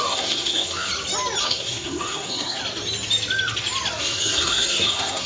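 A flock of birds chirping and calling many at once, a dense chatter of short rising and falling notes. A steady low hum joins underneath about halfway through.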